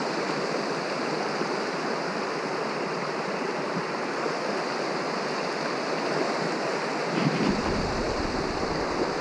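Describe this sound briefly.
Shallow mountain creek rushing over rocks, a steady wash of running water.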